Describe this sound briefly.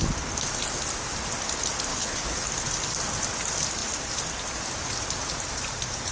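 Steady rain with water spilling from overflowing gutters and many close, crisp drips.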